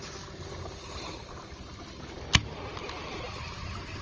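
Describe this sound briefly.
Fishing boat moving slowly on calm water: water trickling and lapping against the hull over a steady low hum.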